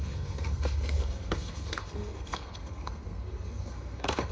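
A cardboard smartphone box being opened by hand and the phone slid out: soft scrapes and rustles with several sharp clicks, the loudest a double click about four seconds in. A low hum sits under the first second or so.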